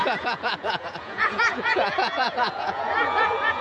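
A large audience laughing, many voices overlapping, with a burst of rhythmic laughter about one and a half seconds in.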